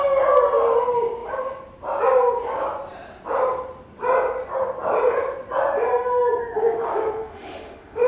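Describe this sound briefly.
A dog left alone in the room vocalising in a long series of pitched yelps and barks.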